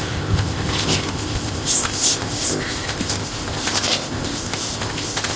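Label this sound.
handling noise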